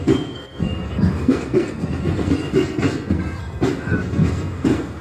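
A fairground ride clattering along its track in an uneven run of knocks and rattles.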